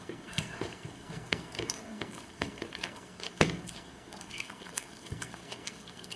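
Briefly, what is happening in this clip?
Close-up eating sounds: a man chewing mouthfuls of mutton biryani eaten by hand, with many short clicks scattered throughout, over a faint steady low hum.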